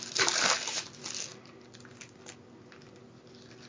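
Thin white protective wrap rustling and crinkling as an LED bulb is slid out of it by hand, loudest in the first second and a half, then only a few faint rustles.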